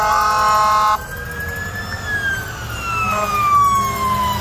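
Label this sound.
fire truck siren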